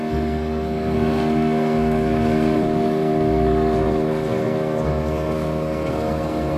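A wooden fishing boat's engine running steadily under way at cruising speed, with water splashing along the hull from the bow wave.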